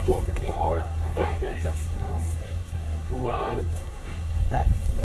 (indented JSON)
{
  "title": "Rione X Campitelli, Roma, Włochy - Water seller",
  "date": "2015-06-30 14:48:00",
  "description": "Men sells bottled mineral water to the people who go out of the Forum Romanum",
  "latitude": "41.89",
  "longitude": "12.49",
  "altitude": "34",
  "timezone": "Europe/Rome"
}